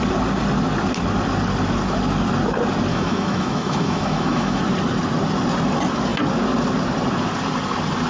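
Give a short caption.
Water churning steadily down a whirlpool vortex: a constant rushing noise with a low hum, broken by a few short sharp clicks as plastic toys are handled over it.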